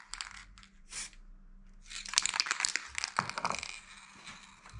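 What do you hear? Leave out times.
Aerosol can of chrome-effect spray paint being shaken, its mixing ball rattling rapidly inside the metal can. The rattling comes in three spells with short pauses between them.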